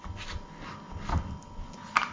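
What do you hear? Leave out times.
Parchment paper strips being peeled and torn away from the sides of a baked cheesecake in a metal cake pan: scattered rustling, crinkling and tearing.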